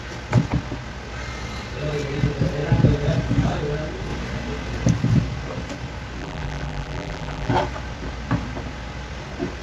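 Kitchen knife cutting slab bacon into cubes on a plastic cutting board: a few scattered soft knocks as the blade goes through the fat and meets the board. A faint voice sits in the background about one and a half to three and a half seconds in.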